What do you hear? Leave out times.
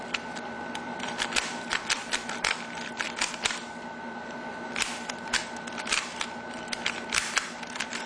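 Plastic 3x3 Rubik's cube being turned fast by hand in a speedsolve: rapid clicking of layer turns in quick bursts with short pauses, over a steady electrical hum.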